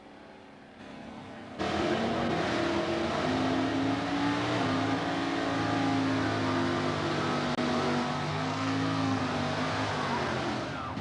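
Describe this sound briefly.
Drag race car engines running loud, their pitch shifting up and down.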